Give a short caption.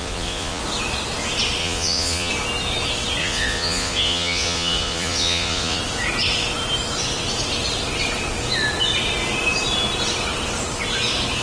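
Outdoor bird chorus: many short chirps and calls overlapping without a break, over a low steady hum.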